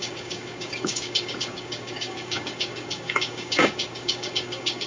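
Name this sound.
knock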